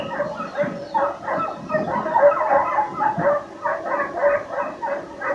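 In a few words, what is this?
dog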